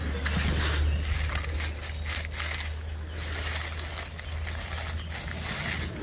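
Dry oak leaves and forest litter rustling and crinkling as a gloved hand digs a young mushroom out of the ground, with one sharp click about two and a half seconds in.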